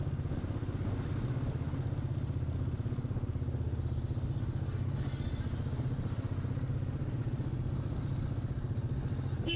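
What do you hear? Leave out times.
Royal Enfield Meteor 350's single-cylinder engine running steadily as the motorcycle is ridden at low speed, heard from on board.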